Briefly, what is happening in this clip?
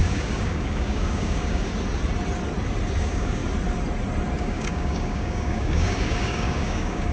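Outdoor harbour ambience: a steady low rumble.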